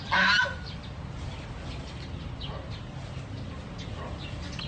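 A single short, loud squawk from a bird about half a second in, over faint scattered chirping of small birds.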